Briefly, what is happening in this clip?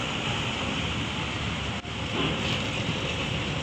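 Coach bus engine running as the bus drives slowly past close by: a steady, dense rumble and hiss.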